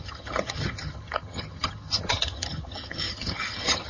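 Hands handling a plastic cup and its lid close to the microphone: faint, scattered clicks and scrapes of plastic, the sharpest about two seconds in.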